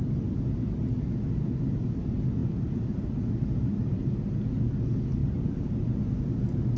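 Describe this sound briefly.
Airbus A330-300 airliner cabin noise in flight: a steady, loud low rumble of engines and airflow.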